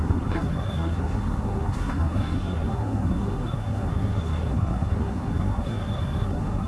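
Steady low room rumble, with a faint thin high squeak that comes and goes several times as a marker is written across a whiteboard.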